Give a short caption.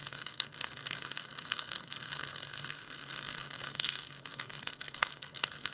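Electric arc welding on a trailer hitch: a continuous crackling sizzle full of tiny pops over a steady low hum.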